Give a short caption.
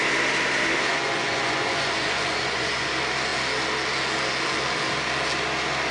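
Sugarcane grinder running steadily with a loud mechanical whine as whole cane stalks are fed in and ground to fibre for juice analysis.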